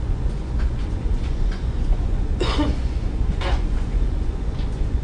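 A single cough about two and a half seconds in, followed a second later by a shorter, fainter sound, over a steady low rumble of room noise.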